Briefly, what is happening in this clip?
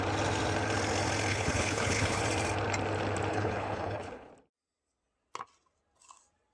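Wood lathe running with a steady motor hum under a hiss that swells and dips, the workpiece spinning between centres.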